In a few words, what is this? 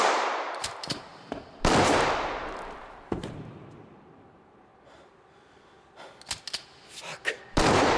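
gunshot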